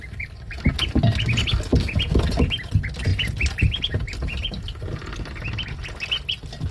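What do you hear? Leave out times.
Eleven-day-old ducklings peeping in quick runs of short high calls, with sharp clicks and taps as their bills dabble at the water dish and feeder, and a few louder thumps.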